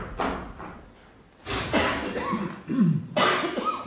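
A person coughing loudly in three bouts, the second and third about a second and a half apart.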